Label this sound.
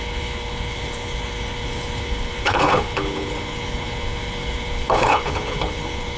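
saw set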